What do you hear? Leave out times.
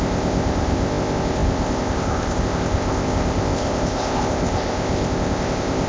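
Steady low rumbling background noise with no breaks or distinct events.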